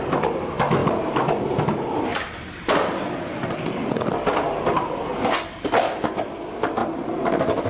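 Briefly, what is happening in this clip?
Skateboard wheels rolling on concrete, with sharp clacks of the board popping and landing several times.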